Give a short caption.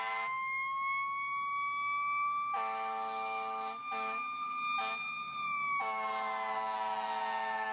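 Fire engine siren wailing slowly up and down, with several air horn blasts over it.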